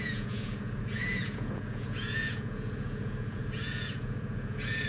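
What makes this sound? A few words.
pump motor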